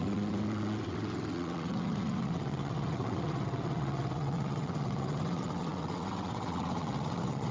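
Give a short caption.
Stone Crusher monster truck's supercharged V8 running at low revs as the truck drives slowly.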